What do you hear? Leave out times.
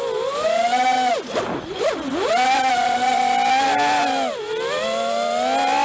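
FPV quadcopter's electric motors and propellers whining, the pitch rising and falling with the throttle.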